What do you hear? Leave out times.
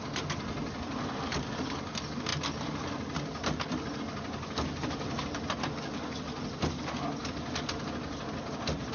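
Miniature railway train in motion, heard from on board: a steady running noise with frequent sharp clicks of the wheels over rail joints and pointwork.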